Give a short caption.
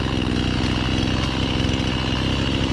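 Two-stroke chainsaw held at full throttle cutting through a hedge stem near its base, its pitch wavering as the chain bites.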